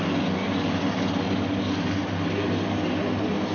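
Several race car engines running together in a steady, loud drone, with no single engine standing out.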